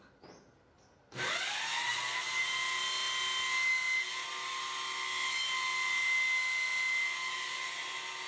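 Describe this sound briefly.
Hand-held power drill driving into the steel roof framing under the corrugated roof sheets.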